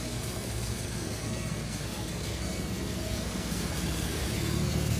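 Farm tractor engine idling steadily, a low hum that grows louder over the last second or two.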